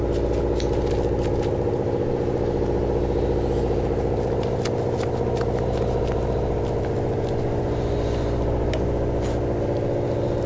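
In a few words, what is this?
motor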